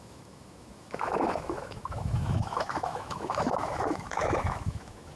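A hooked trout thrashing at the water's surface, splashing hard and irregularly as it is drawn to the landing net. The splashing starts about a second in.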